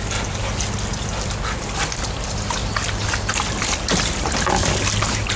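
Water splashing and trickling in a kiddie pool as dogs move about in it, with irregular small splashes and one sharper splash about four and a half seconds in.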